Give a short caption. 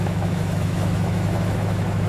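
Supercharged Ford Coyote 5.0 V8 in a 1978 F350 running steadily as the truck drives, a smooth, even engine note.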